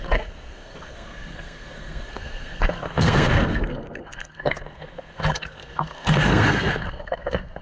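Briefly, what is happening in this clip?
Waves breaking and washing over a camera at the waterline: irregular loud splashes and sloshing surges as each wave rushes in and swirls around it, over a steady wash of surf.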